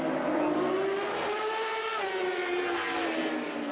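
Several 1000cc four-stroke superbike racing motorcycles running hard at high revs, their engine notes overlapping. The pitch climbs over the first couple of seconds, then falls away as they go past.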